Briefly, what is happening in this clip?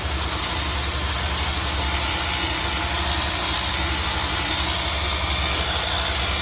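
A drain-cleaning machine runs steadily while its hose-fed resurfacing tool scours the rust scale inside a rust-caked 4-inch cast iron drain pipe. A constant hiss of spray blows out the pipe's far end.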